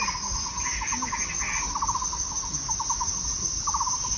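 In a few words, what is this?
insects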